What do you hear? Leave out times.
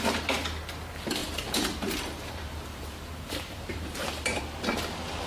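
Walk-behind lawnmower being wheeled and tipped up onto its back, its metal deck and handle clanking and rattling in a string of sharp knocks, over a steady low hum.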